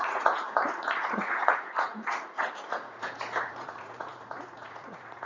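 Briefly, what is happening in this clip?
Audience applauding.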